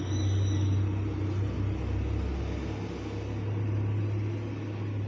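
Low, steady rumble with a faint hiss over it; it drops away near the end.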